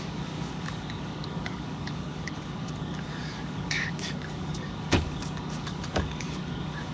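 Steady low hum inside a vehicle cab, with two sharp taps about four and a half and five and a half seconds in and a few faint mouth or breath sounds.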